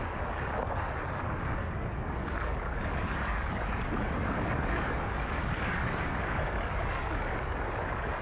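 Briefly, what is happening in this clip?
Wind buffeting the microphone over a steady rush of ocean water and surf.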